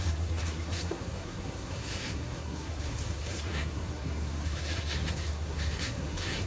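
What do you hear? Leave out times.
Straight razor scraping through lathered stubble on the upper lip in many short, faint, scratchy strokes.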